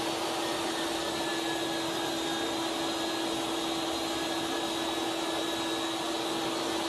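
Workshop machinery, a table saw with vacuum dust collection, running with a steady, faint whir and a constant hum.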